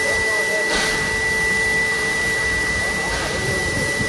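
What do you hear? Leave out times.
NSWGR 59 class steam locomotive 5917, a 2-8-2, standing in steam: a steady hiss with a high, even whine, and a few brief louder surges of hiss.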